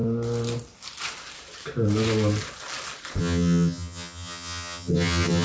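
Clear plastic grow bag crinkling as it is handled and folded, with scattered soft crackles, broken by three short wordless hums from a man's voice.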